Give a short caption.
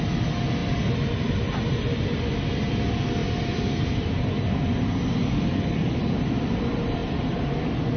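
Steady, loud jet-engine roar of a flight line.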